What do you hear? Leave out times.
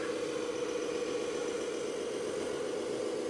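Radio-controlled scale Scania four-axle tipper truck driving, its drive giving a steady mechanical hum that shifts in pitch several times as it changes speed.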